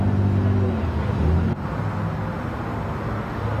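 A steady low drone of a running engine, with a hum and background noise; it is slightly weaker from about halfway through.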